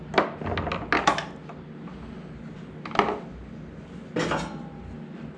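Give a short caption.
Small metal hand tools clinking and clattering as they are handled and picked up from the mower's engine shroud.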